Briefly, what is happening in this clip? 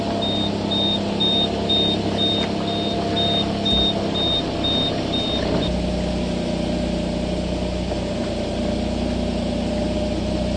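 Kei car engine running at low speed through a tight manoeuvre, heard from inside the cabin.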